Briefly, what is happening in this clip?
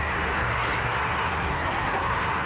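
Steady outdoor background noise, a hiss over a low rumble, with a faint steady high tone.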